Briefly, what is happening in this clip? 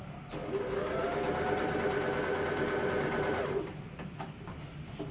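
Electric sewing machine running a top stitch.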